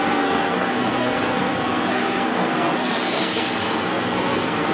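Large milling machine running steadily while drilling a heavy steel workpiece, a dense mechanical noise with faint steady whines. A brief hiss comes in about two and a half seconds in.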